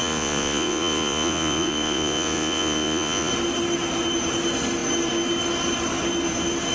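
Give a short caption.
Steady machinery noise with a thin, high, continuous whine from an aircraft cargo loader moving a netted vehicle pallet on its roller deck.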